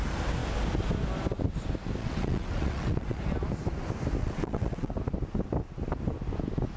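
City street traffic, with cars and an SUV passing close by, mixed with an uneven rumble of wind on the microphone.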